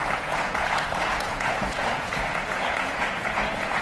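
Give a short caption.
Audience applauding, a dense steady clapping that eases off slowly.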